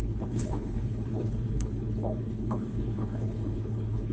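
Boat motor running steadily at an even pitch, with a few faint short ticks and chirps over it.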